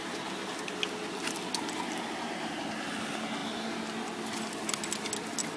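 Large brindle mastiff panting steadily with its mouth open. A metal leash clip or collar tag jingles a few times near the end.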